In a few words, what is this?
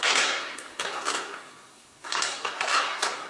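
fabric handling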